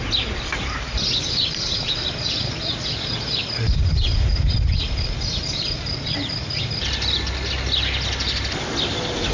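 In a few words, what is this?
shovel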